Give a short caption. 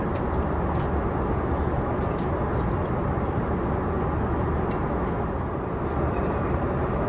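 Steady cabin noise of a Boeing 777-300ER in flight: the even rush of air and engine noise through the cabin.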